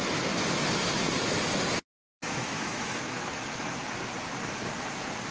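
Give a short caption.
Flash-flood water rushing through a street: a steady, dense rush of water noise.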